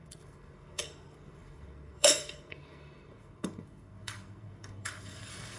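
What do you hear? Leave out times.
A few separate clicks and knocks of wooden cutlery against paper food bowls.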